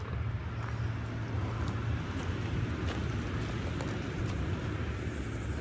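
A steady low hum runs throughout, with a few light crisp clicks of a kitchen knife cutting into a green bell pepper.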